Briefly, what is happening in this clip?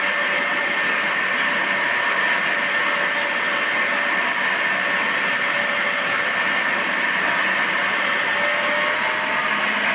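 80 mm water-jet thruster running: its motor gives a steady high whine over the loud rush and splash of the water jet churning out of the nozzle.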